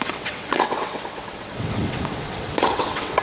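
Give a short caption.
Tennis ball being hit back and forth in a rally.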